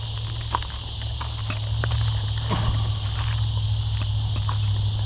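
Footsteps on loose gravel, irregular crunching steps, over a steady high chorus of insects and a steady low hum.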